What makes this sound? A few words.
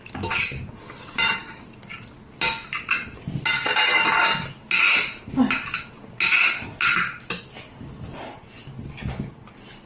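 dinner plate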